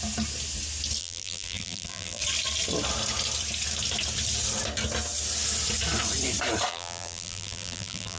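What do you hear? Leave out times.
Kitchen faucet running into a stainless steel sink, the stream splashing through a boiler's plastic condensate trap as it is rinsed out.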